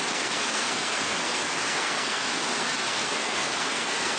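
A forest stream rushing steadily, an even hiss of flowing water with no separate events.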